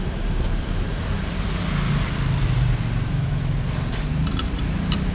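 A motor vehicle's engine running steadily, its low hum wavering slightly in pitch, with a few light clicks about three and a half to four and a half seconds in.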